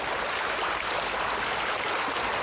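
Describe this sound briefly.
Steady rushing and lapping of river water, with a few faint brief clicks.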